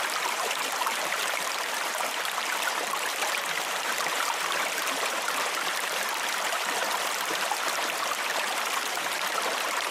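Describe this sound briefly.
A small forest stream flowing steadily, a constant rush of water with faint scattered trickles.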